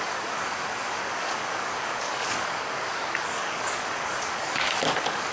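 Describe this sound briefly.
Steady faint outdoor background hiss.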